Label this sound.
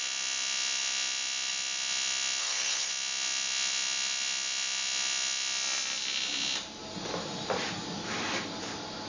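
TIG welder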